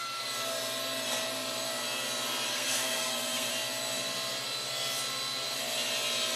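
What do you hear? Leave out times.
Table saw running free.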